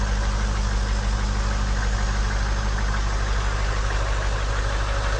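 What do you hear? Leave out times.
AM General 6.5-litre diesel V8 of an M998 Humvee idling steadily, just started.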